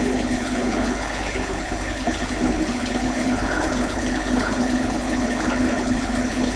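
Water running steadily in a bathroom.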